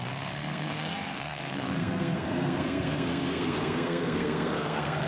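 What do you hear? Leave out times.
Several 230cc dirt-bike engines racing, revving up and down with pitch rising and falling through throttle and gear changes.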